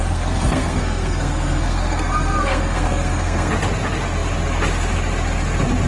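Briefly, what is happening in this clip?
Iveco side-loader garbage truck's diesel engine running steadily while its automated arm grabs, lifts and tips wheelie bins. Several clunks and clatters of the bins are heard.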